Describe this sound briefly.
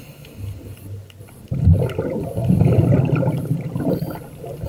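Scuba diver breathing through a regulator underwater.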